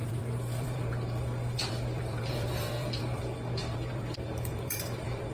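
Soft rustles and light clicks of kale and shredded cheese being handled on a plate, with one sharp click of the plate or cutlery about four and a half seconds in, over a steady low hum.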